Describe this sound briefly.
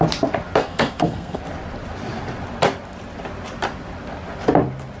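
Plastic trim strip being pried off a BMW E46 headlight housing.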